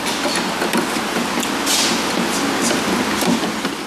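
Steady background noise with a few sharp knocks and clicks, one about a second in and a louder one near the end.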